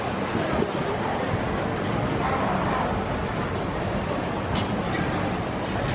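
Steady street traffic noise from passing vehicles, with a few light clicks in the second half.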